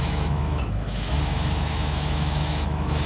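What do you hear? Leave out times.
Airbrush spraying thinned skin-tone lacquer paint: a steady hiss of air that breaks off briefly several times as the trigger is eased, over a steady low hum.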